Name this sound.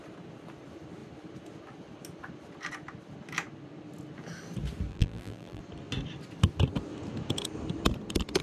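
outboard motor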